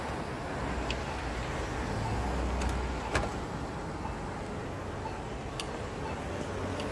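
Steady road-traffic rumble heard from a moving bicycle, with a few sharp clicks, the clearest about three seconds in.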